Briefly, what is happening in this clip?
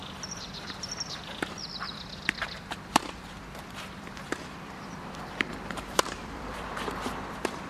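Tennis ball being struck with a racket and bouncing on an outdoor hard court.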